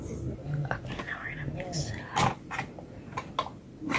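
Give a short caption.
Soft whispering and the handling of small plastic makeup jars and a packet, with a few sharp clicks and taps.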